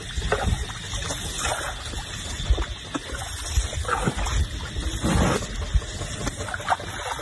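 Small splashes and dribbling water as a baby Asian elephant dips and flicks its trunk in shallow water.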